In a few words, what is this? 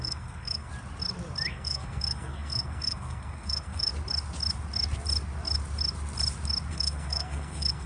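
insect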